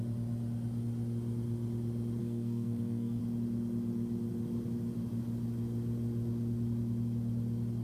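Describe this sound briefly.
The twin turbocharged six-cylinder piston engines and propellers of a Cessna 340 running at steady power in flight, heard inside the cabin as a loud, even drone.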